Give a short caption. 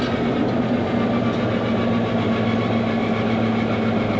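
Caterpillar D9H bulldozer's diesel engine running steadily as the dozer crawls onto a lowboy trailer.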